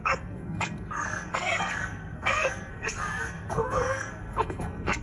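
Domestic cat making a string of short chirps and clipped meows, some bending in pitch, coming quicker and shorter near the end.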